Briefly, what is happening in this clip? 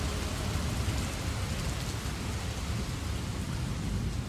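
Steady heavy rain falling on a surface, with a low rumble underneath.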